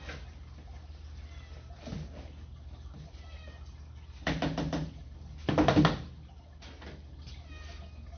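A plastic cat litter box being scooped and tipped over a bag-lined trash can, with two louder bursts about four and five and a half seconds in as litter clumps are knocked out into the bag. A caged cat meows.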